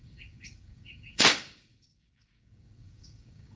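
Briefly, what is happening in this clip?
A single loud shot from a custom .45-calibre big-bore dump-valve PCP air rifle.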